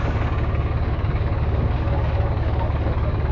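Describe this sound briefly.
Hattat 240s compact tractor engine running steadily as the tractor drives along a dirt track, a low, even engine note.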